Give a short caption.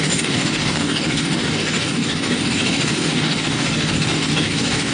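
A 42-inch bandsaw mill running steadily as its blade saws lengthwise through a large teak log.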